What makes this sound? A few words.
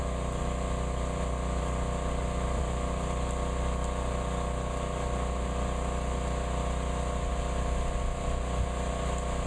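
rain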